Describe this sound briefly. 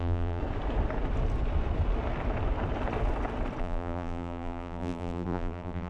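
Wind rushing over the microphone of an e-bike rider at riding speed, with steady rolling noise from the bike's tyres.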